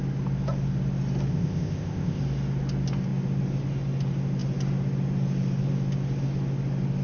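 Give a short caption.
A steady low hum, with a few faint light clicks and taps of small metal parts as a bullet piercing valve is handled and fitted around a refrigeration suction line.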